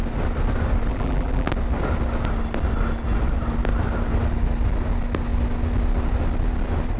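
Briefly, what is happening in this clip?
Motorcycle engine running steadily at road speed, heard onboard under heavy wind rush over the microphone.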